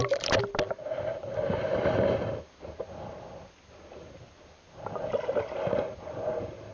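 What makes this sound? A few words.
water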